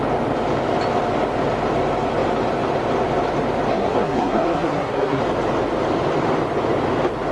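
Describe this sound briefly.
Tatra 813 Kolos truck's air-cooled V12 diesel running steadily while driving off-road, heard from inside the cab as a loud, constant drone.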